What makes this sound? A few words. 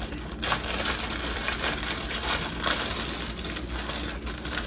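plastic wrapper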